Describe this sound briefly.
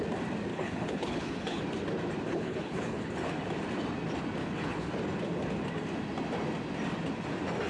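Covered hopper cars of a freight grain train rolling past close by: the steady, loud rumble of steel wheels on rail.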